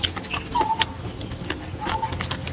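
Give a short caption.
Close-up mouth sounds of someone eating fruit: wet chewing and lip-smacking clicks, irregular and sharp.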